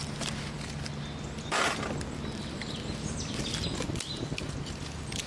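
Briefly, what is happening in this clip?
Twig fire crackling in a small folding metal stove as dry sticks are snapped and fed in.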